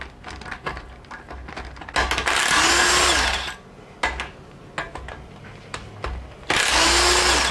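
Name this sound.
impact wrench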